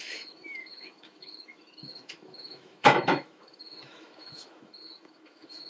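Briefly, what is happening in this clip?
Crickets chirping in a steady pulsed trill.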